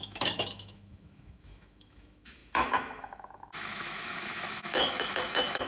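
A glass mason-jar mug clinking and clattering as it is handled, with a sharp clink just after two and a half seconds in. Then a steady pour into the glass, with more clinks over it.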